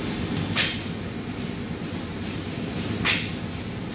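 Two short swishes about two and a half seconds apart, from the packaging of a new steering column assembly being handled during unboxing, over a steady low rumble.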